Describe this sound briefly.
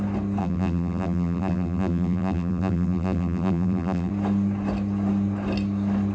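Midea front-loading washing machine turning its drum in a wash cycle: a steady motor hum with many small clicks and knocks as the wet blanket tumbles.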